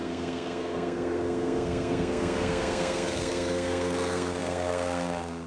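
Small single-engine propeller bush plane at full throttle on its takeoff run, the engine and propeller note steady and growing louder as it comes toward and lifts off, then dropping away just before the end.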